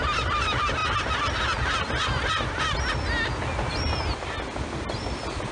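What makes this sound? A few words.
birds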